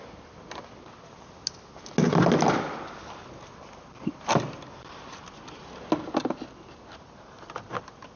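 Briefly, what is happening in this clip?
Socket ratchet clicking in quick runs as a car battery terminal clamp nut is loosened to disconnect the battery.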